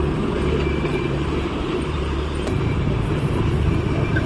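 Motorcycle engine running steadily at low road speed, with wind rushing over the microphone.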